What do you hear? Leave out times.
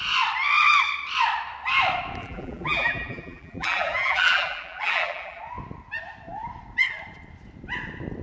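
Chimpanzees screaming in a fight.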